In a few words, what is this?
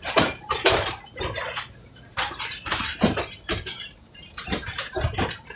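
train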